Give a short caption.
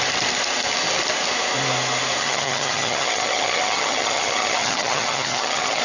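Steady rushing air noise from a running fan-type appliance.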